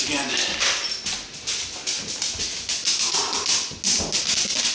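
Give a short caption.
Rapid taps and clicks on a hardwood floor, with a few louder thumps, from a person doing jumping jacks and floor exercises while a dog walks across the floor.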